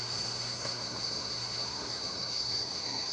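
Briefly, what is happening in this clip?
Crickets trilling in one steady, unbroken high-pitched chorus.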